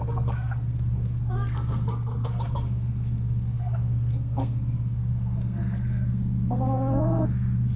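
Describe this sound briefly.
A flock of laying hens clucking softly as they forage.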